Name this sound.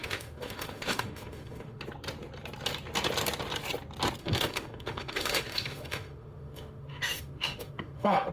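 cutlery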